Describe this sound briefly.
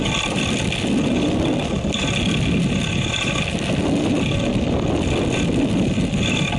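Fishing boat's engine running steadily, a continuous low rumble under the sound of wind and water.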